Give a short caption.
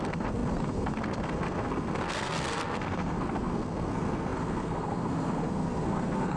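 Motorcycle running steadily at road speed, heard from the rider's seat with wind noise on the microphone.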